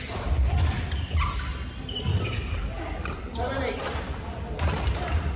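Badminton rally in a large hall: rackets strike a shuttlecock with sharp cracks a second or so apart, while shoes thump and squeak on the court floor, with voices in the background.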